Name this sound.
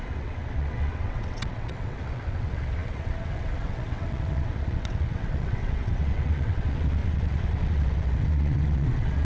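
car traffic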